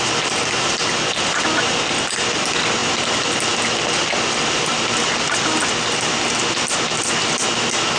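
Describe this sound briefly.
Siamese cat licking a lickable cat treat from a hand-held squeeze tube: irregular small wet clicks and smacks of the tongue, over a faint steady hiss.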